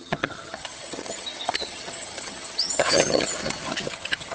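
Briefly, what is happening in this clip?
Small knife scraping and clicking against a carrot as it is peeled.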